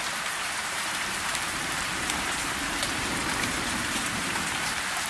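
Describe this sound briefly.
Steady rain falling, an even hiss throughout.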